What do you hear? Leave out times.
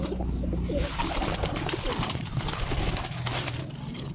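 Several domestic high-flyer pigeons cooing in a loft, low repeated coos overlapping one another.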